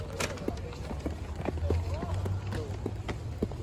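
People walking up concrete steps, with scattered footsteps and the chatter of voices around, over a steady low rumble.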